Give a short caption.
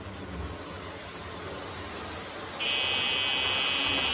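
Lionel O-gauge NW2 diesel switcher models running on tinplate track with a low rumble.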